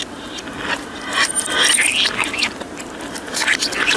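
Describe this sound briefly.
Budgerigar chatter played backwards: a busy run of scratchy clicks, chirps and short whistled glides.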